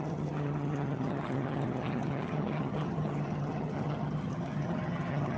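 A steady engine drone with an even, multi-pitched hum that holds level throughout.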